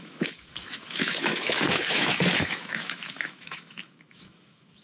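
Footsteps crunching through dry leaves and brush, with twigs snapping and crackling. The noise is loudest in the middle and dies away about four seconds in.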